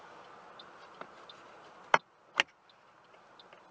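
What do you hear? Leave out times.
Car driving on a wet highway, heard from inside the cabin.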